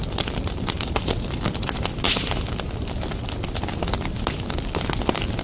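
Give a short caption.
Wood fire crackling faintly: scattered, irregular sharp pops and snaps over a low hiss.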